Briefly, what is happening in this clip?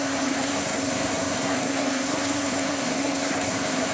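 3.5 HP Briggs & Stratton single-cylinder four-stroke lawnmower engine running at a steady speed, with an unchanging pitch.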